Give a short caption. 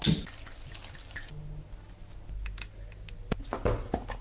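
Food being cut on a wooden cutting board.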